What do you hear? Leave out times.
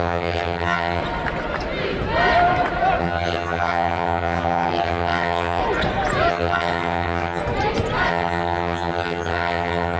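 A basketball being dribbled on a hardwood court during live play, over a steady background of crowd voices in a large arena.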